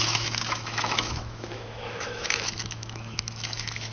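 Dry kindling sticks rustling and clicking against each other as a handful is pulled from a pile, busiest in the first second and a half, then a few scattered clicks.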